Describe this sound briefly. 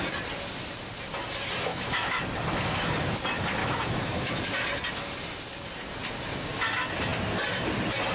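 Cab noise of the 2-8-0 steam locomotive No. 40 running: a steady hiss of steam over the rumble and clatter of the engine underway.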